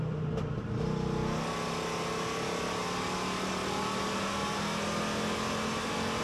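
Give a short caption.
Street stock race car engine heard from inside the cockpit at racing speed.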